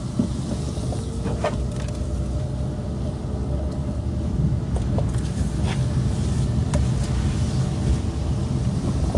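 Car driving along a wet street: a steady low rumble of engine and road noise, with a few faint clicks and knocks.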